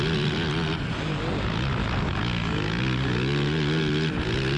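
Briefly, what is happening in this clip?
A 2009 Yamaha YZ450F single-cylinder four-stroke engine driving a grass kart at racing speed, heard from onboard; the revs rise and fall repeatedly as it accelerates and backs off through the corners and down the straight.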